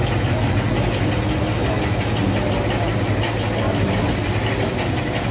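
Steady low hum of the gondola's drive machinery running, with faint light ticking over it.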